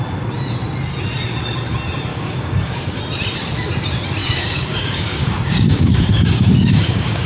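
Outdoor ambience with faint, high chirping calls from about a second in, joined about two-thirds of the way in by louder, irregular low rumbling.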